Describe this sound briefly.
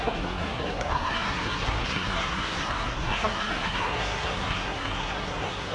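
Steady wind buffeting the microphone over the sound of sea water below, with a few sharp clicks.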